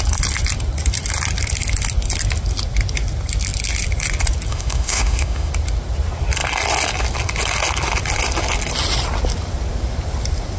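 Plastic snack wrapper crinkling and tearing in gloved hands in short crackles, with a louder burst of crinkling about six and a half seconds in.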